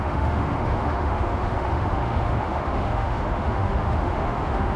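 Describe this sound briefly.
Shallow creek water running: a steady, even rush.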